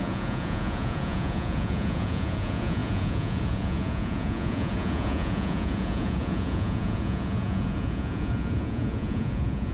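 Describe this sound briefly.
Car wash air dryer blowers running with a steady, loud rumbling rush, heard from inside the car.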